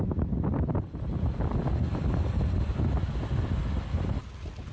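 Wind buffeting the microphone of a phone carried on a moving road bike, a loud low rumbling rush. The sound changes abruptly about a second in and again near the end.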